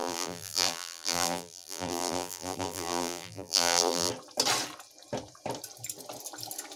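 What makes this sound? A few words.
cooking pan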